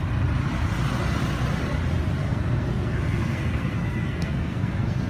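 Steady low outdoor rumble with a fainter hiss above it, unbroken throughout.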